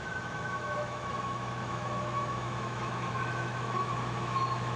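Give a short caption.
Narrow-gauge forest railway coaches running, heard from an open end platform: wheels clacking and rattling over the track with brief high squeals.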